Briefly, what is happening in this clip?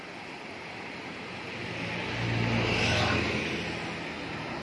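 Stream water rushing over a low weir in a steady wash.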